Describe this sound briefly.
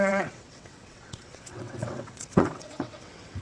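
Sheep bleating several times.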